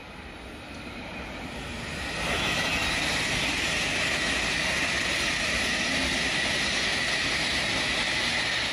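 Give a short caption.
A train passing through the station.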